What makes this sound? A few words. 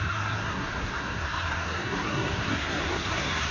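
room noise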